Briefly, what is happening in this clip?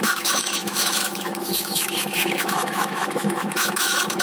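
Close-miked crunching and chewing of thin potato chips, a dense run of crisp crackles.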